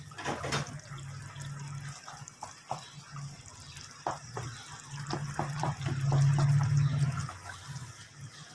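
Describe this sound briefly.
Tomato-onion masala bubbling and sizzling in a nonstick wok as its water cooks off.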